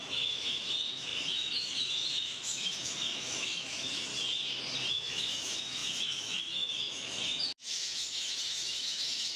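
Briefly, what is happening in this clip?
A colony of budgerigars chattering and chirping in a dense, continuous warble.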